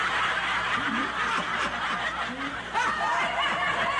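Several people laughing together in response to a joke's punchline, many voices overlapping in a sustained burst of laughter.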